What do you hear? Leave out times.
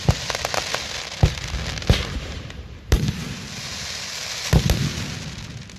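Aerial fireworks display.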